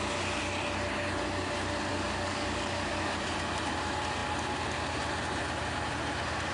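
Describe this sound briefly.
Tractor-driven Jai Gurudev paddy thresher running steadily under load as wet paddy is fed in: the tractor's diesel engine hums low and even under the spinning threshing drum, and straw is blown out through the chute.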